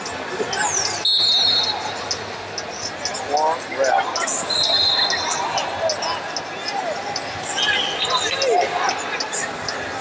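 Indoor wrestling-arena sound in a large echoing hall: wrestling shoes squeak on the mat a few times, mostly around the middle and again near the end. Two short high whistle blasts come over faint distant voices.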